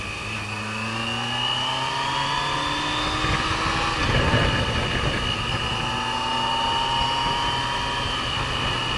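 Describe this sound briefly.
Yamaha FJR1300's inline-four engine pulling away and accelerating through the gears.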